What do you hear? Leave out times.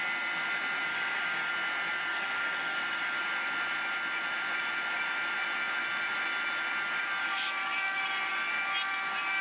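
CNC router spindle running steadily, its bit milling round pockets, a loud machine noise with a high-pitched whine.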